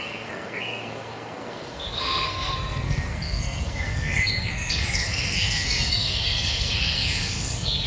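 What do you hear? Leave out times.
Woodland birdsong.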